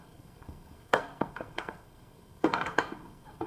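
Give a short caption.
Clickfree HD1035 drive casing being forced apart with a small flathead screwdriver: a string of sharp clicks and knocks.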